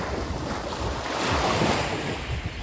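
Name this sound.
waves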